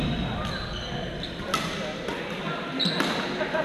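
Badminton rallies in an echoing sports hall: sharp racket-on-shuttlecock strikes every half-second to second, over the chatter of many players.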